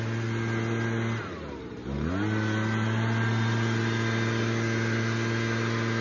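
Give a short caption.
Handheld leaf blower running at a steady pitch.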